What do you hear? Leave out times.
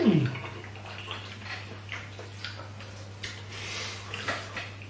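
Wet squelching, smacking and chewing of banku and slimy okra stew being eaten by hand, in scattered short smacks.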